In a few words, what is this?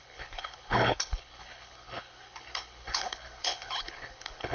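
phone handling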